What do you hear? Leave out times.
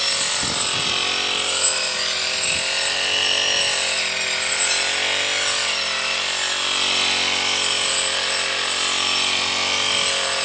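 Brush cutter engine running at cutting speed, its pitch wavering as the blade bites into tall grass.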